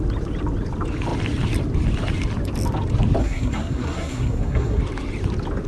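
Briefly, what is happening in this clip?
Steady wind buffeting the microphone and water slapping against a small aluminium boat's hull.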